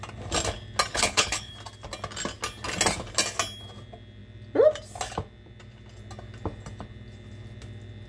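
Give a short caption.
Hand-cranked stainless steel food mill grinding tomatoes: metal scraping and clinking in irregular strokes as the blade is pressed round over the perforated disc.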